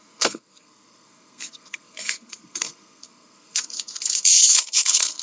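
A few light clicks of cards being handled, then from about two-thirds of the way in a dense crinkling and tearing as a foil trading-card pack wrapper is ripped open.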